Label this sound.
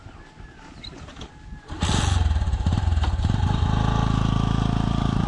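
motorcycle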